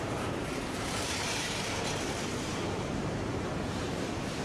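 Double-stack intermodal freight train's well cars rolling past, their wheels on the rails making a steady noise.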